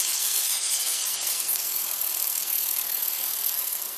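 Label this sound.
ratchet wrench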